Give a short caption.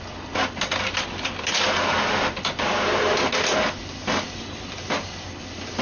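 Cat licking and grooming at close range.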